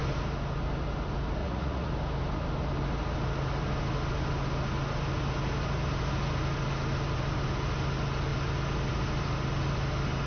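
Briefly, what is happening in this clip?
Helicopter in flight: a loud, steady drone of engine and rotor, a constant deep hum over rumble and hiss.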